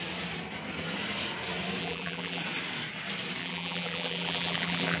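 Hornby OO-gauge Caledonian Railway 0-4-0 saddle tank model locomotive running around the track at normal controller speed: a steady electric-motor hum with wheel noise on the rails, growing a little louder near the end.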